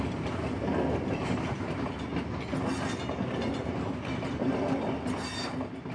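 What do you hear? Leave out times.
O-gauge model train, a Hogwarts Express steam locomotive and its cars, running on three-rail track: a steady rumble with rapid clickety-clack from the wheels over the rail joints.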